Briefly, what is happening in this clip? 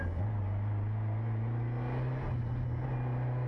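Lancia Delta rally car's engine heard from inside the cabin under hard driving. Its note climbs and drops again and again as it is revved out and shifted or lifted through the corners, over loud road and drivetrain noise.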